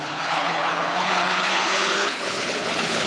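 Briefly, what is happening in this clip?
Subaru Impreza rally cars driven hard on a gravel stage: engines revving up and dropping back through gear changes over the hiss of tyres on loose gravel.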